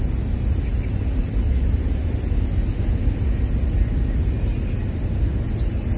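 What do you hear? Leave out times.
An insect, cricket-like, keeps up one steady high-pitched note over a low rumble.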